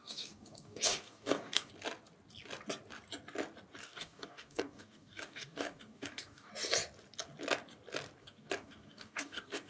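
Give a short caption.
Close-miked mouth sounds of someone eating braised short ribs and rice.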